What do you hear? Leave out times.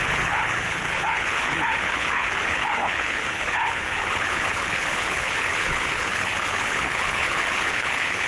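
Steady rain hiss.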